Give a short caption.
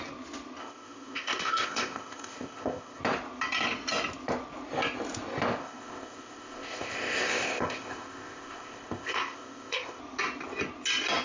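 Irregular metallic clinks and clicks of a spanner working the nut of a home-made threaded-rod bearing press, drawing a bearing race into a Land Rover Freelander 2 rear differential housing.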